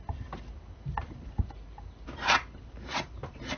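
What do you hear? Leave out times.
Plastic bench scraper chopping and smearing cold butter on a wooden cutting board: uneven scraping strokes across the wood, broken by sharp knocks of the scraper edge on the board.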